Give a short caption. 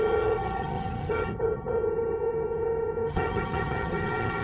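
Several car horns held down at once in stalled traffic, a steady overlapping blare at different pitches.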